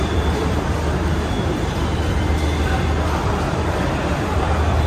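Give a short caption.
Indoor shopping-mall ambience: a steady low hum with indistinct background voices echoing around a large atrium.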